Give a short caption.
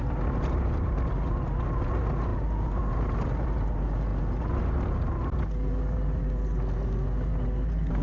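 Excavator's diesel engine running steadily, heard from inside the cab as the machine works its way through grass.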